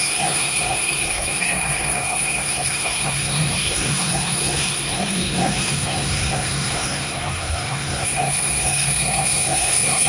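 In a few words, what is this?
insects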